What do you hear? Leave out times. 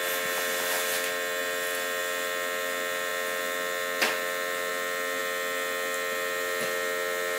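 Dome-type kerosene heater burning: a faint, steady humming tone from the lit burner, with a few light ticks.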